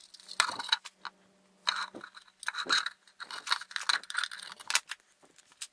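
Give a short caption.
Irregular clicks, taps and scrapes of hands handling a 3D-printed plastic boat hull and small brass bearings on a tabletop.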